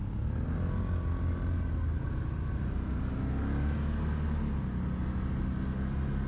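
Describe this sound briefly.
ATV engine running steadily under way.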